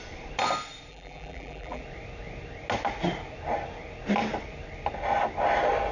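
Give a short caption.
Hand hammer striking steel tubes tack-welded to a steel plate table.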